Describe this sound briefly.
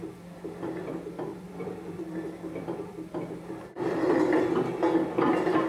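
Glass pot lids with metal rims and a stainless steel lid spinning and wobbling on their rims on a wooden tabletop, a continuous fast rattling whirr of rim against wood.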